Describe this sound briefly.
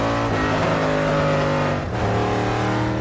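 Race car engines running hard at high revs on a dirt track, heard from inside the car, with the engine pitch jumping to a new level several times.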